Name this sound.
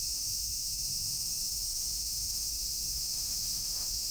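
insects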